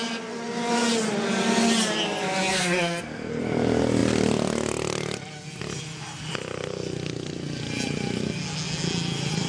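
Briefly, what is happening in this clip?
A pack of two-stroke racing kart engines running, first in a steady low drone.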